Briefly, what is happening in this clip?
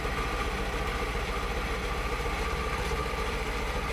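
John Deere 8320R tractor engine running steadily under load with a loud, even drone while pulling a planter.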